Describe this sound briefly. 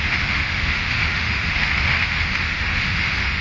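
Yamaha FJR1300 motorcycle riding along at road speed, heard as a steady rush of wind and road noise on an onboard camera, with a low rumble beneath.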